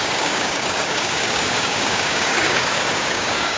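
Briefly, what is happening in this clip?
Antique parade truck driving past.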